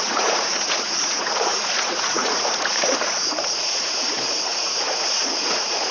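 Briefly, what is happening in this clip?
Swimmers doing front crawl in a pool, their arm strokes splashing the water irregularly, over a steady high-pitched hiss.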